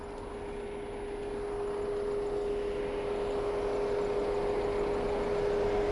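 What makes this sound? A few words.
e-bike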